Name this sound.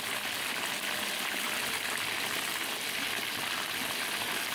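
frying chicken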